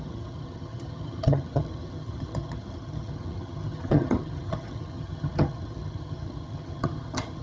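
Cardboard trading-card boxes being handled and set down on a table: scattered knocks and taps, the loudest a little past the middle.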